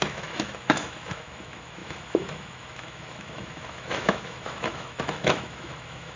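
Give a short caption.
Cardboard box being handled and opened: scattered rustles, scrapes and clicks as the sleeve comes off and the flaps are pulled open.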